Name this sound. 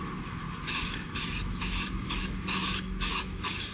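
spray can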